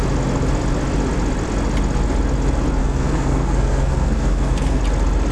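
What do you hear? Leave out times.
Steady drone of the Zeppelin NT airship's piston engines and propellers heard inside the gondola, an even low hum under cabin noise.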